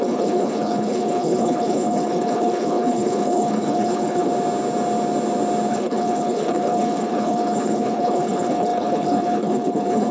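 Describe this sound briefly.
Embraer 145's rear-mounted Rolls-Royce AE3007 turbofan heard from inside the cabin on final approach: a steady roar with a constant high whine.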